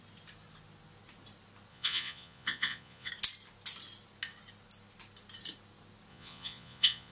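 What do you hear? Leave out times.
Sharp clinks and short gritty scrapes of a small tool working granular potting substrate in a glazed ceramic bonsai pot.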